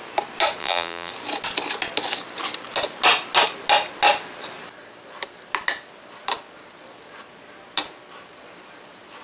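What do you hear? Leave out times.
Food processor grinding toasted sesame seeds into a paste: a gritty, rasping scrape of seeds against the blade and plastic bowl. It comes first as scattered scrapes and clicks.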